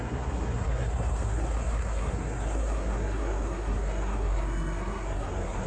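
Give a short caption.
Steady rushing outdoor night ambience.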